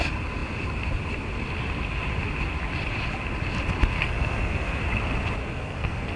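Shallow stream water running steadily, with a few faint ticks over it.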